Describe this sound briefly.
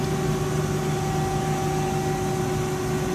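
Mighty Viper VT-25B CNC turning center running idle with a steady machine hum and a few constant tones.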